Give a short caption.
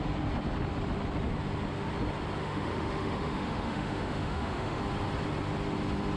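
Jet boat's engine running steadily under way at speed, with a constant rush of wind and water.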